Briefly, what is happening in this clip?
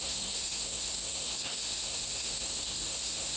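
Steady, high-pitched insect chorus.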